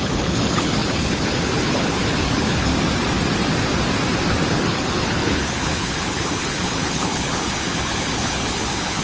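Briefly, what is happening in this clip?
Steady rushing of a waterfall and a shallow creek, an even hiss that does not change.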